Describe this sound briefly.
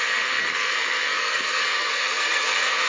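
Radio-controlled tracked dump truck driving, its motor running with a steady whine that grows slightly louder as it comes closer.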